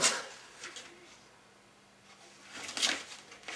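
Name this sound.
laundry basket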